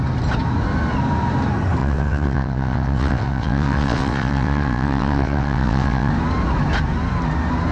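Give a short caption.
Inside the cabin of a MINI John Cooper Works Buggy rally-raid car driving fast over a desert dirt track: the engine runs steadily under load with a wavering high whine above it, and the car knocks and rattles over bumps.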